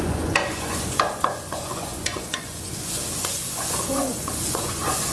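Ground chili spice paste sizzling as it fries in oil in a frying pan, with a spatula stirring it and knocking and scraping against the pan in short, irregular clicks. The paste is being sautéed until cooked.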